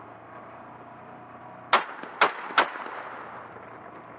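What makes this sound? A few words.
rifle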